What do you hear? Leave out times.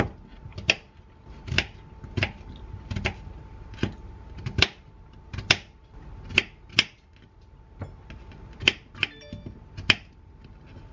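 Kitchen knife cutting a peeled peach on a wooden plate.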